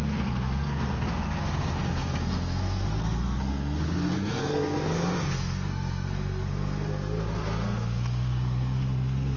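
Nissan Patrol GR Y61 engine under load off-road: a steady drone that climbs in pitch as it revs up about halfway through, then settles back to a steady pull.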